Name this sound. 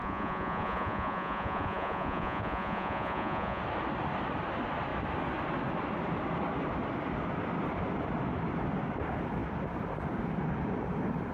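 jet aircraft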